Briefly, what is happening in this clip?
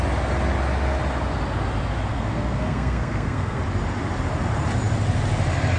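Street traffic with buses and cars passing close by, their engines and tyres giving a steady rumble.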